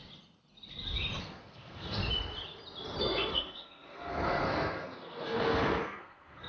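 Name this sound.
birds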